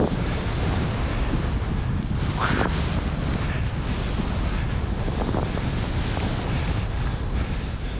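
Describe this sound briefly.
Wind buffeting the microphone of a skier's camera during a fast powder descent, with skis hissing through the snow.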